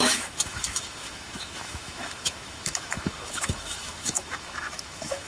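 Scattered light clicks and taps of metal hydraulic quick-connect couplers and hose fittings being handled and pushed together by hand, with a sharper clack at the very start.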